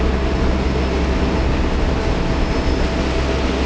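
Fishing boat's engine running steadily while under way, heard as a continuous rumble with wind noise on the microphone.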